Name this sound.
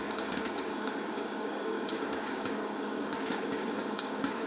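popcorn popper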